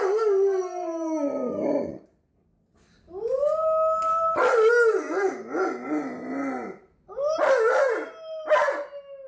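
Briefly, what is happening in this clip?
Alaskan Malamute howling with a child howling along: a series of about five long, loud, wavering howls with short breaks between them.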